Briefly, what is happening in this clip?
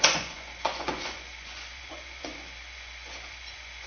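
Irregular clicks, knocks and rattles of plastic and metal parts being handled in a car's engine bay as it is put back together.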